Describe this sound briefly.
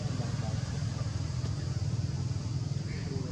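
Steady outdoor background noise: a low, engine-like rumble with indistinct voices.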